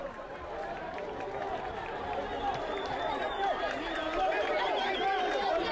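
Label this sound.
crowd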